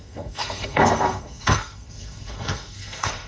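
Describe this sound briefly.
A picture book being handled and opened.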